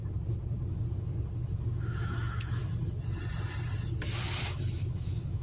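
A steady low engine hum. A ringing tone comes and goes over it about every second and a half, and there is a short hiss a little past the middle.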